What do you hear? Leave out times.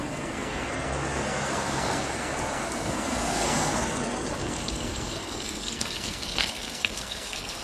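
Cars driving past on a street one after another, each swelling and fading away, over a steady wash of road traffic noise.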